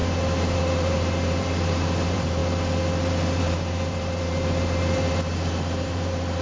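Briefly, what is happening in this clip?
A 4700 self-propelled sprayer running steadily as it drives through corn while sidedressing: an even, deep engine drone with a constant whine above it.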